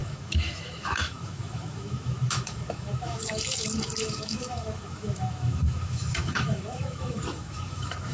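Dal poured from a stainless steel bowl onto rice on a steel plate, a short splashing pour about three and a half seconds in. Sharp clinks of the steel dishes come before and after it, the loudest about a second in.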